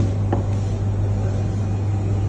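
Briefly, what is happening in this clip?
Steady low machine hum, with a few sharp taps of a knife blade reaching a plastic cutting board as raw meat is sliced thin.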